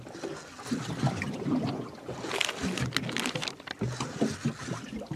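Water lapping against a small boat's hull on a calm sea, irregular and unsteady, with a louder rush of noise about midway.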